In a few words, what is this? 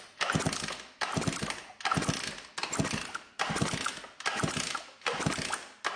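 kick-starter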